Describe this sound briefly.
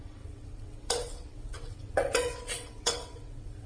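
Metal spoon clinking and scraping against a steel pot as paneer curds are scraped out of it: a run of sharp clinks.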